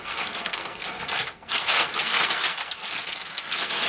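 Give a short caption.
Brown masking paper and blue painter's tape unrolling from a hand-held masking dispenser as it is drawn along a countertop edge, the paper crackling and crinkling.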